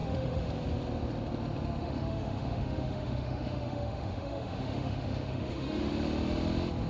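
Suzuki quad bike's engine running under way: its pitch eases down in the first second, holds steady, then climbs about six seconds in as the throttle opens.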